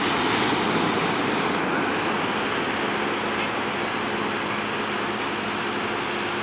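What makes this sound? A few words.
ocean waves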